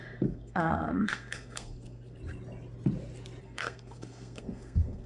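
Scattered sharp clicks and taps of paper-crafting tools and cardstock being handled on a table, with a brief murmured voice about a second in, over a steady low hum.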